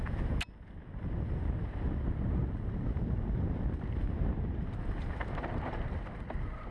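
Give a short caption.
Wind buffeting a helmet-mounted camera's microphone on a fast mountain-bike descent, with the tyres rumbling and the bike rattling over a rough dirt trail.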